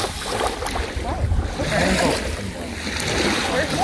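Small Lake Superior waves washing onto a pebble-and-sand beach, loudest at the start and then easing off, with wind rumbling on the microphone.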